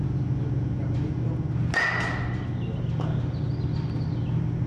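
A bat hits a baseball once, about two seconds in, a sharp crack with a short ringing tail, and a softer knock follows about a second later. A steady low hum runs underneath.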